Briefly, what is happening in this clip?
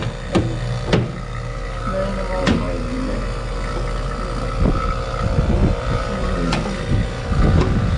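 Air-conditioner outdoor unit running with its newly replaced compressor during refrigerant charging: a steady mechanical hum with a constant tone, and several sharp clicks and knocks over it.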